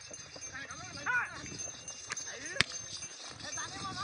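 Men shouting short, rising-and-falling calls to urge on a pair of running bullocks, over hoofbeats on dry packed ground. A single sharp snap comes near the three-second mark.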